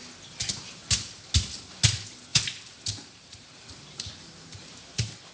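Footsteps on a wet concrete path, a sharp slap about every half second, thinning out after the middle.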